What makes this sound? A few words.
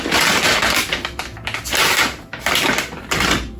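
makeup brushes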